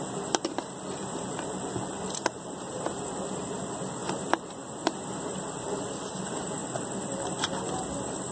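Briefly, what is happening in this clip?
A few irregular light plastic clicks and taps as an AA battery is fitted into the battery holder of a quartz wall-clock movement, over a steady background hiss.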